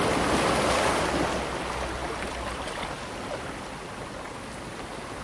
Jizatay, Ponso no Tao - Waves and tides
Small pier, Sound of the waves
Zoom H2n MS +XY